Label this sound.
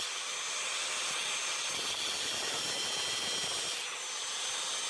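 angle grinder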